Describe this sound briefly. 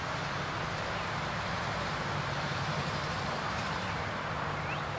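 Steady outdoor background sound: a constant low hum under an even hiss.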